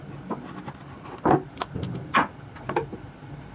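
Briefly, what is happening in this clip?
Kitchen knife cutting raw arrowroot into chunks on a wooden chopping board.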